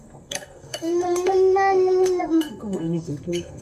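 Metal spoons and forks clinking on plates during a meal. About a second in, a high voice holds one long note for about a second and a half, the loudest sound here, followed by a lower voice making short sounds.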